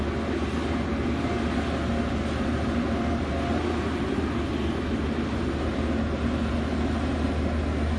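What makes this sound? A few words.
excavator engine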